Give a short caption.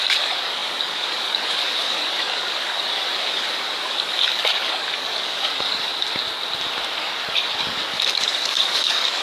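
River water running and lapping against a rocky bank: a steady rushing with small splashes and drips scattered through it.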